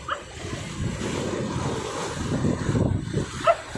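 Sea surf washing and breaking, a steady rush of churning water.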